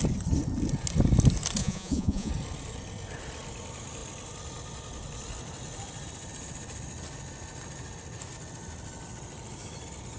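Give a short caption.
Axial SCX10 RC crawler's electric motor and gears whining faintly and steadily as it drives out across the frozen pond.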